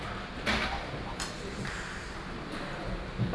新北市政府, New Taipei City, Taiwan - Exhibition site construction
Exhibition site construction